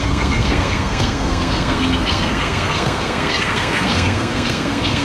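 A train running by: a steady rumble with light clicks of the wheels.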